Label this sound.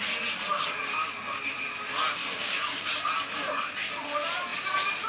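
scrubbing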